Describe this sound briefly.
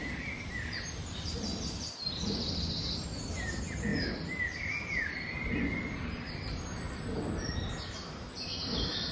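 Small birds chirping on and off over a steady low background rumble.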